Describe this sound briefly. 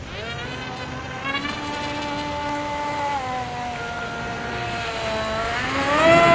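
Radio-controlled flying boat's electric motor and propeller whining as it takes off from the water, climbing in pitch in steps as the throttle opens.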